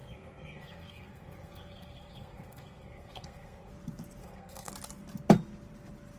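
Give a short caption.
Small carburettor parts being wiped with a cloth and handled on a workbench: light rubbing and a few soft clicks.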